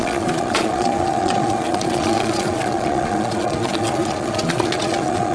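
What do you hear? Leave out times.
Electric dough mixer running steadily, with a hum of several steady tones, as it kneads a soft, high-hydration pizza dough that is having water worked in a little at a time.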